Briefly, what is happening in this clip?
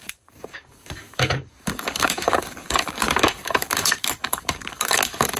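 Stiff plastic doll packaging crackling and snapping as it is handled and cut open.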